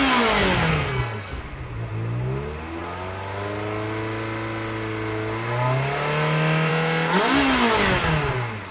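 Ferrari V8 engine revving. The pitch drops away at the start, climbs steadily through the middle and peaks sharply about seven and a half seconds in before falling off. It is loudest at the opening and at that peak.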